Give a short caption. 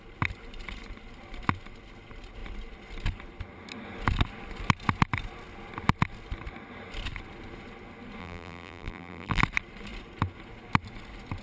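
Giant Glory downhill mountain bike ridden fast down a dirt trail: a steady rushing noise with frequent sharp knocks and rattles from the bike over rough ground, which bunch into dense clattering stretches several times.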